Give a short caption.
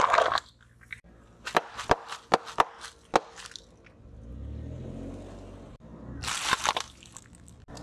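A car tyre rolling slowly over small objects and crushing them, in a string of short clips: cardboard boxes crumpling and plastic toys cracking and snapping, a run of sharp crunches in each clip. A low steady rumble from the car lies under some of them.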